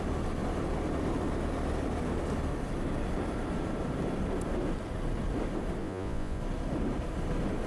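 Wind rushing over a helmet-mounted microphone on a motorcycle at about 50 km/h: a steady, heavy noise with the stock Yamaha R15 V3's engine barely audible beneath it.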